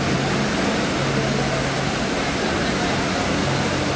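Water park ambience: a steady rushing wash of noise, with a low hum underneath that drops out briefly twice.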